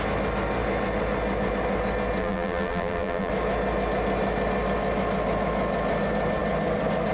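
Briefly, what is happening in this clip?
Diesel-electric locomotives of the Union Pacific and Southern Pacific running loud and steady as they move slowly past.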